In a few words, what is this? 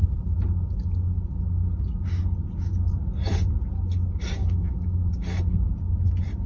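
slurping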